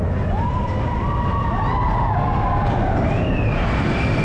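Vekoma roller coaster train running along its steel track: a steady loud rumble of wheels and wind, with high whines over it that glide up and hold, and one steady high whine from about three seconds in.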